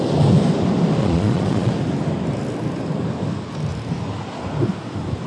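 Surf breaking and washing over jetty boulders, with wind rumbling on the microphone.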